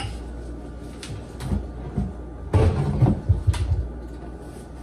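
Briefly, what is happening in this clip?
Kitchen cabinet doors opening and shutting and things being moved on the shelves: four sharp knocks with some clatter after them.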